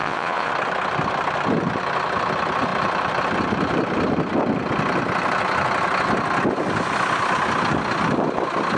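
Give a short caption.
Mercedes-Benz Atego 1624 truck's diesel engine idling steadily.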